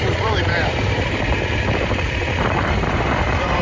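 Steady wind rush and low rumble from riding a Yamaha Super Ténéré motorcycle at road speed, picked up by a phone mounted behind the windshield.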